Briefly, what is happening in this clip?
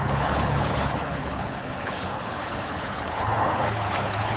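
Diesel lorry with a tarpaulin drawbar trailer driving slowly past, its engine running with a low hum whose pitch shifts up and down.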